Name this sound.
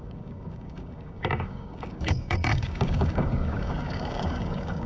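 fish splashing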